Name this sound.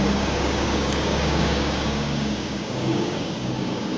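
machine hum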